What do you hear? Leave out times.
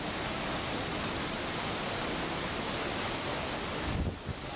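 Steady rush of turbulent white water pouring through and below the gates of an old canal lock.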